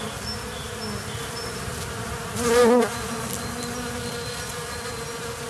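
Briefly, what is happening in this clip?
Bees buzzing steadily at flowering boxwood, a large violet carpenter bee and honeybees among them.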